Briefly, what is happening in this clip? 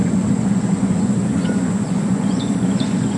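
Small boat's motor running with a steady low hum.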